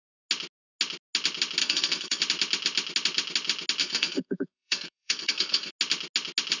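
Computer keyboard keys being struck rapidly in fast typing, with long dense runs of clicks broken by short pauses. A few short falling tones sound between the runs.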